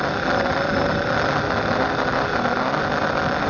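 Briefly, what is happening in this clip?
Electric motors and propellers of a scratch-built quadcopter in flight, heard from a camera on its frame: a steady multi-tone whine and buzz whose pitch wavers up and down as the motor speeds change. The propellers are not yet balanced.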